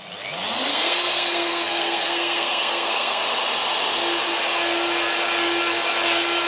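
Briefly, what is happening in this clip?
Plunge router running up to speed and cutting steadily as it is worked round a dog hole through a template, taking a further cleaning pass to true up the hole.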